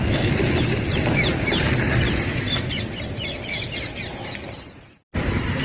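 Small birds chirping: many short, quick downward-sliding chirps over a low steady rumble. The sound fades away and drops out briefly about five seconds in, then comes back.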